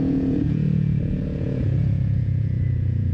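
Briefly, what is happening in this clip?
2020 Kawasaki Ninja 400's parallel-twin engine heard from on board while lapping a tight track, its revs rising and falling again and again through the corners.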